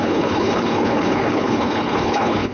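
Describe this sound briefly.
A steady mechanical hum from lab equipment.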